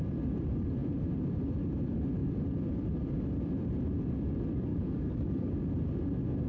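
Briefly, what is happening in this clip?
Steady cabin noise inside an Airbus A320-216 in flight: the low rumble of its CFM56 jet engines and the rush of air over the fuselage, unchanging throughout, with two faint steady whining tones riding above it.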